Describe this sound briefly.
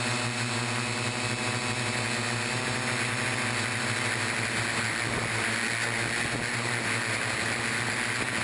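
A Y6 hexacopter's six electric motors and propellers whirring steadily in flight, heard close up from the frame. The pitch wavers slightly as the throttle changes.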